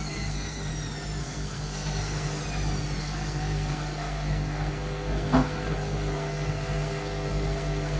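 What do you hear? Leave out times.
Indesit Innex washing machine coming down from an intermediate spin.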